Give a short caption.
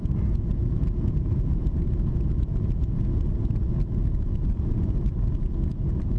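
Boeing 777-300ER on its takeoff roll, heard from the cabin: the GE90-115B engines at takeoff thrust and the wheels rolling on the runway as the jet accelerates. It is a steady low rumble with a faint whine above it.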